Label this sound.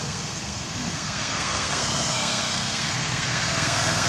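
traffic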